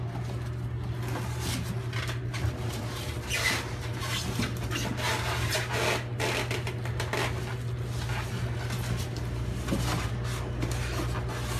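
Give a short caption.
Cardboard box and packing being handled while a boxed air compressor is unpacked: scattered rustles, scrapes and knocks of cardboard flaps and plastic wrap.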